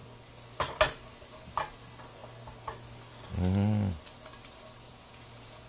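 Pumpkin and sunflower seeds sizzling in oil in a frying pan as they are stirred, with several short scrapes and taps on the pan. A brief low voice sound about three seconds in is the loudest thing.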